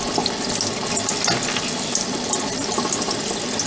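Water running from a kitchen faucet into a sink while hands rinse a bunch of fresh dill under the stream: a steady rush with small scattered splashes and ticks.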